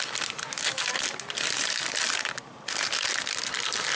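Clear zip-lock plastic bag crinkling as it is handled and turned over in the hands, broken by a short pause about two seconds in.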